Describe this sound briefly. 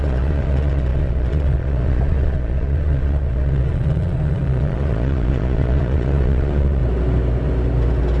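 Isuzu Panther running steadily down a steep descent, heard from inside the vehicle: a low engine drone mixed with road noise.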